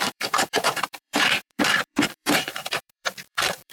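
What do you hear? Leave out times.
Plastic spatula scraping and folding slime full of foam beads, glitter and sequins against a glass dish.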